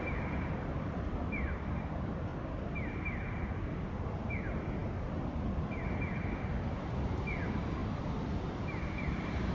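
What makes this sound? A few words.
crossing signal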